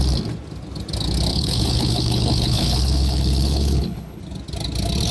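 Oldsmobile Cutlass V8 running loud at the exhaust, held at raised revs for long stretches and falling back briefly twice, about half a second in and about four seconds in.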